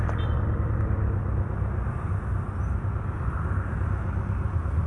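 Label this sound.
car engine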